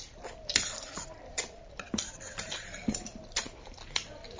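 Close-up chewing and slurping of noodles, with scattered soft mouth smacks and small clicks.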